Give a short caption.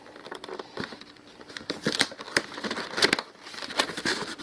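A smartphone's cardboard retail box and plastic tray being opened and handled.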